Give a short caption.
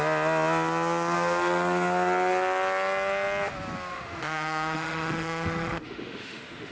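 Rally car engines revving hard under acceleration, the pitch climbing and dropping sharply again and again as they shift up through the gears, with quieter gaps between runs.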